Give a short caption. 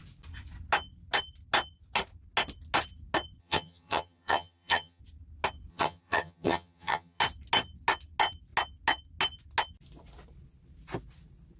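Rock being struck over and over.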